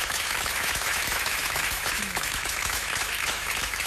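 Crowd applause: many hands clapping in a dense, steady patter.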